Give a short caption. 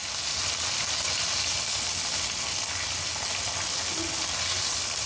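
Almond-flour-coated chicken pieces sizzling in hot oil in a cast-iron skillet, a steady frying hiss.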